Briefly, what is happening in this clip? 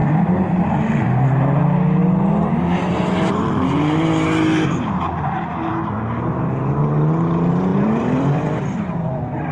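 Drift cars' engines revving hard again and again, pitch sweeping up and dropping back, with tyres skidding and squealing as the cars slide sideways through the corner.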